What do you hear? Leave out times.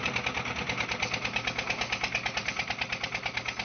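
Diesel engine of a lift concrete mixer machine running steadily under load, with a rapid, even beat of firing strokes.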